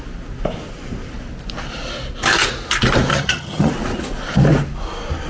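A handful of sharp knocks and thumps in a small room, the heaviest one about four and a half seconds in.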